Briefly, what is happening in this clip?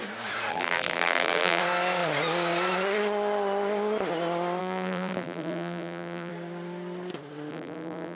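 Rally car engine under hard acceleration.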